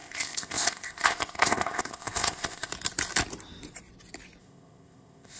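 Foil wrapper of a Pokémon card booster pack being torn open and crinkled by hand: a dense crackle of tearing, rustling foil for about four seconds, which then dies away to quiet.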